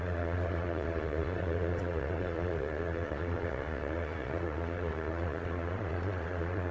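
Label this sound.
model train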